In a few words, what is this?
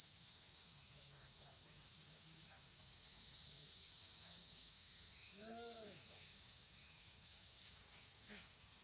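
insects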